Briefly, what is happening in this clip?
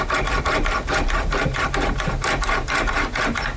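Hand-pumped Archimedes drill whose twisted square shaft spins the bit back and forth as it bores into a wooden board.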